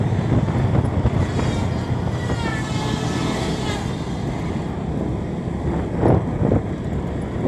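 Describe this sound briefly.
Steady engine rumble and road noise from a vehicle driving, with wind buffeting the microphone.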